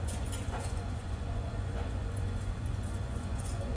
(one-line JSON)
{"title": "Nördliche Innenstadt, Potsdam, Germany - Voices through the heating system", "date": "2016-10-24 14:09:00", "description": "Heating pipes often carry sound around buildings. Here the voices of people in the Mensa cafe a floor below mix in the with the system hums and hisses.", "latitude": "52.40", "longitude": "13.06", "altitude": "41", "timezone": "Europe/Berlin"}